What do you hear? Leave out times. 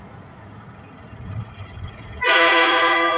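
Semi-truck engines rumbling past.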